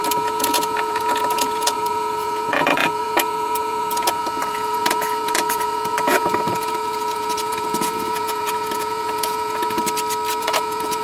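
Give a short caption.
Scattered knocks and clicks of floor tile-setting work, with tools and plastic leveling clips being handled, over a steady whine.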